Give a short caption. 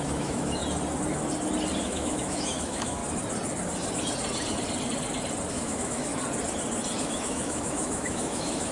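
Outdoor background of many short, high chirps scattered throughout, over a faint low steady hum, with a couple of single clicks.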